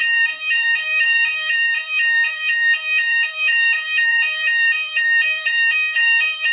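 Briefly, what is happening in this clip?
Sounders of a Hochiki addressable fire alarm system sounding a fast alternating two-tone alarm, set off by a smoke detector under smoke test.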